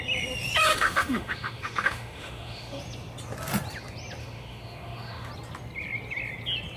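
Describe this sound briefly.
Chickens in a backyard coop making repeated short calls, with a few sharp knocks.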